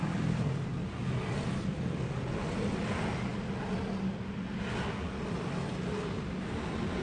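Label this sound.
vehicle engine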